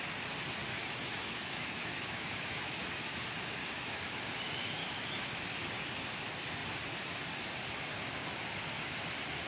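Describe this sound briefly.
Hogenakkal Falls on the Kaveri river: heavy white water pouring over rock ledges, a loud, steady rush.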